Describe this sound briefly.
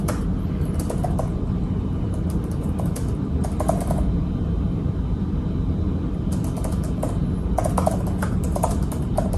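Typing on a keyboard: quick runs of keystrokes in irregular bursts with short pauses between them, over a steady low background rumble.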